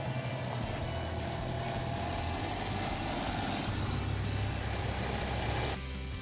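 Citroën 2CV's small air-cooled two-cylinder engine idling steadily, dropping out for a moment a little after five and a half seconds in.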